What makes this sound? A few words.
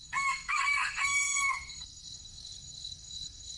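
rooster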